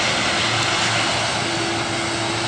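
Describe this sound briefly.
Airbus A300-600 jet engines running loud as the airliner moves along the runway.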